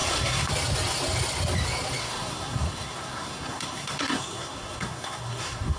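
A few small, sharp metallic clicks and taps as a long screwdriver and small parts knock against a demolition hammer's housing and screws, with a quick cluster of clicks about four seconds in and another a second later.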